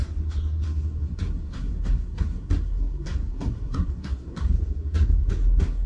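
An ink pen scratching short tally strokes onto paper, a quick even run of about three to four strokes a second, over a low steady hum.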